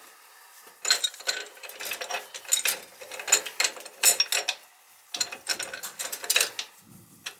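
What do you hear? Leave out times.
Metal threads clicking and scraping as a replacement gas valve is turned by hand onto the boiler's threaded gas pipe, in a series of short irregular strokes.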